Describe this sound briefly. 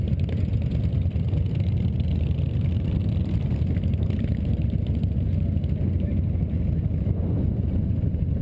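Cruiser motorcycle's engine running steadily at low revs as the bike rolls slowly, a low-pitched sound with other motorcycles' engines around it.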